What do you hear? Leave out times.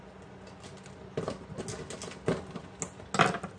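Live crabs being scrubbed with a brush in a stainless-steel sink: scattered clicks and knocks of crab shell and brush against the metal, with bursts of scrubbing.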